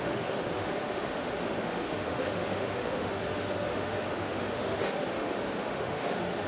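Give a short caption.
A plastic potato grow pot being emptied of potting mix onto a plastic tarp by hand.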